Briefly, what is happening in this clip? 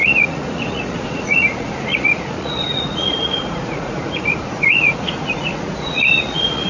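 Several songbirds singing in a woodland chorus: a clear two-note whistle.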